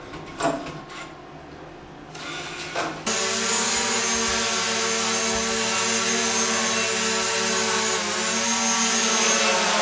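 Mechanical clicks and a short whirr from a cash machine, then a DJI Mavic Pro quadcopter hovering: the steady whine of its four propellers and motors, dipping in pitch briefly near the end.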